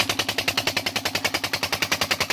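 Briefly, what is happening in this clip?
Single-cylinder stationary diesel engine with a heavy flywheel running steadily, its exhaust a rapid, even chugging that never changes pace. It is belt-driving a tubewell water pump.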